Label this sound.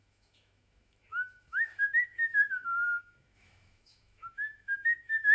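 whistling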